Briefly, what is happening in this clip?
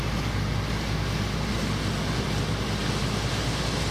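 Engines of a harbour tug and the cargo ship it is towing: a steady low drone with a deep hum, getting louder as the vessels pass close, with water wash and some wind on the microphone.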